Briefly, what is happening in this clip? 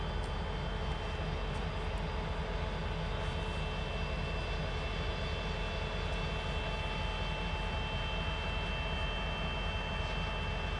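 EMD diesel locomotives, an SD40-2 leading a Soo Line SD60, idling at a standstill: a steady low engine rumble with a constant whine over it.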